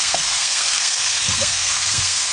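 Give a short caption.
Ginger and garlic paste sizzling in hot oil among fried onion slices in a pan, stirred with a wooden spoon.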